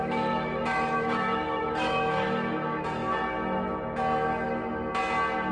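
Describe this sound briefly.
Church bells pealing.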